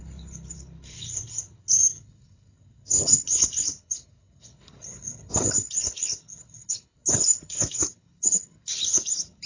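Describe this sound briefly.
Male blue-crowned hanging parrot (serindit) calling.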